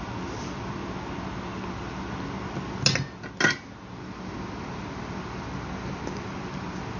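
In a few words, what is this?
hand tools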